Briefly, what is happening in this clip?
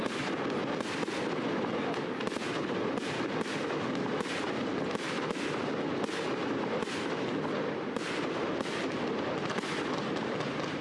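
Large professional fireworks display.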